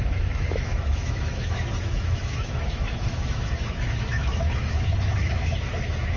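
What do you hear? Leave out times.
Steady water noise, like water running or trickling into a pond, with a low rumble underneath.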